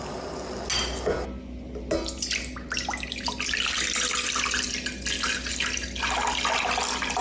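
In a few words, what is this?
pouring water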